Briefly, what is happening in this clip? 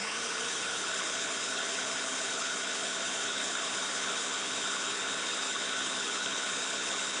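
Countertop food processor puréeing black beans with coconut oil.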